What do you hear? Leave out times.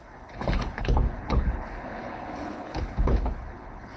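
Clunks and knocks from a Kia Sedona minivan's removable rear seat being lifted and shifted against the van's floor and body: about seven separate thumps.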